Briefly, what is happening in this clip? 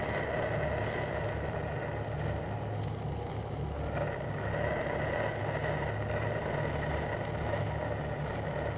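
Stick (SMAW) welding arc from a 3/32-inch E6010 electrode crackling steadily while running a root pass on 2-inch Schedule 80 carbon steel pipe.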